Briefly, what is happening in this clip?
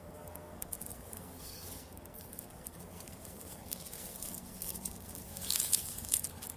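Rustling and crackling of dry pine needles.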